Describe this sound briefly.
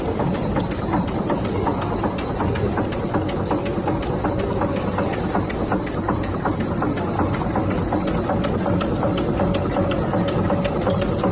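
Chewing gum production and wrapping machine running.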